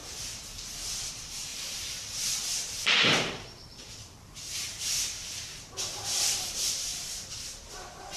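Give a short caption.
Paintbrush scrubbing paint across a large canvas in repeated strokes, a hissy scratching.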